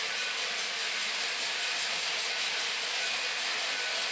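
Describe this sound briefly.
Lionel O gauge model freight train rolling past on three-rail track, a steady rumble of metal wheels on the rails.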